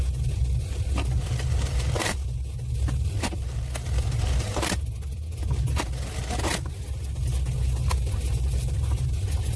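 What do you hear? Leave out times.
Sewing-work noise at an industrial sewing machine: a steady low rumble with scattered sharp clicks and taps as fabric and small tools are handled.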